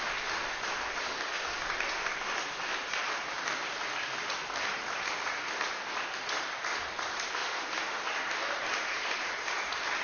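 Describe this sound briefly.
Audience applauding with steady, dense clapping.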